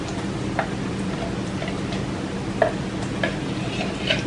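A few light, scattered clicks and taps of a utensil against a measuring cup and a stainless steel bowl as canned pumpkin is scooped out, over a steady low hum.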